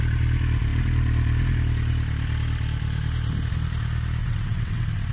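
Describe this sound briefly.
2008 Suzuki GSX-R1000's inline-four engine idling steadily through a Yoshimura GP slip-on exhaust.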